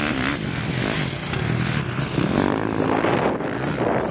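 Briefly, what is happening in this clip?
KTM 350 single-cylinder four-stroke dirt bike engine revving hard, its pitch rising and falling again and again as the rider accelerates, shifts and backs off through the sand track.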